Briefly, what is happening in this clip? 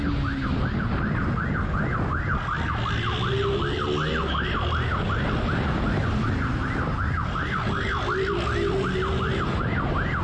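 Police siren sounding in a fast warbling yelp without a break, over loud engine and road noise. An engine revs up and down a few times underneath.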